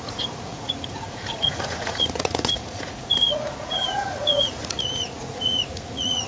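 Budgerigar chick giving short, high chirps about every half second, sparse at first and louder from about halfway through. A few handling clicks come about two seconds in.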